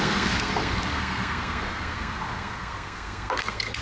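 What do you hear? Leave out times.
Handheld gas torch running with a steady hissing rush as its flame heats shrink tubing over wire splices.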